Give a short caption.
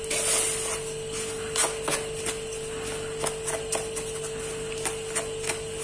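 Wooden spoon stirring dry chickpea flour, spices and fresh coriander in a metal bowl: faint, irregular scraping and small taps.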